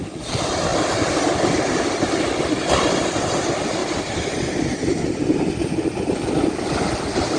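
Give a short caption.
Small sea waves breaking and washing up on a sandy beach.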